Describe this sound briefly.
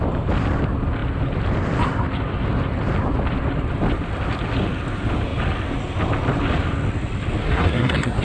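Wind buffeting the microphone of an action camera on a moving mountain bike: a steady rushing noise, heaviest at the low end, with a few faint ticks.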